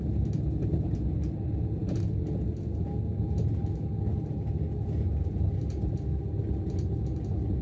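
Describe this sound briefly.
The rear-mounted Scania DC13 straight-six diesel of a Scania K410 double-decker coach running as the coach drives, heard from inside the lower deck: a steady low rumble with occasional light clicks and rattles.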